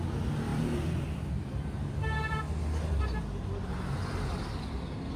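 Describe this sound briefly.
Road traffic: vehicle engines running close by in a steady rumble.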